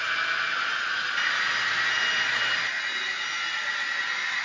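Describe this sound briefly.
N-scale model trains running on the layout's track: a steady whirring rattle of small motors and wheels on rail.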